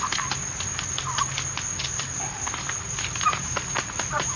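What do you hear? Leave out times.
Hens pecking at pieces of yellow jacket nest comb on asphalt.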